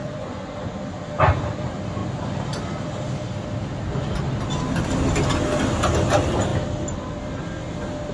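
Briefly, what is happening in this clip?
Cat tracked excavator with a tiltrotator running steadily as it swings its boom and bucket.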